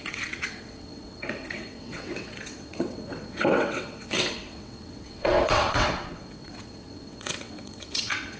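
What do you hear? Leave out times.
Kitchen handling over a bamboo mixing bowl: eggshells cracking and ingredients going into the bowl, heard as a string of short, separate knocks and crackles.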